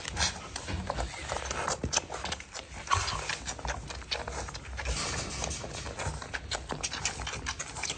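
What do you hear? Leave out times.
Australian Cattle Dog puppies suckling from their mother and shuffling in wood shavings: a steady run of small wet clicks and rustles.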